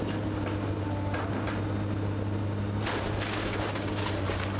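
Komatsu PC270LC hydraulic excavator's diesel engine running steadily under load, with wood cracking, splintering and crunching as the machine tears into a house. The splintering gets denser from about three seconds in.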